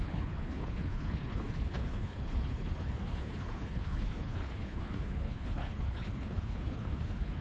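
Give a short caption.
Steady outdoor street ambience: a low rumble of distant road traffic with an even background hiss.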